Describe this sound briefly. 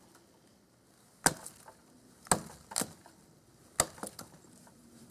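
Cold Steel Trail Hawk tomahawk chopping into a thin dead tree, about three inches across.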